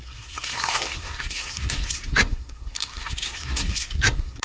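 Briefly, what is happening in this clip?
Pond water splashing and sloshing in irregular bursts, with trickling, as people wade and grope in it for fish by hand.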